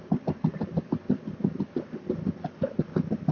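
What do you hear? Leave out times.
Siamese-type mother cat purring hard, a fast pulsing purr, while a hand pats and rubs her rump.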